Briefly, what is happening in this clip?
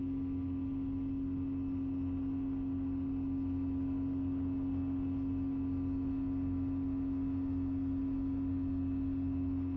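Boat motor running under way at a steady high speed, a loud constant drone.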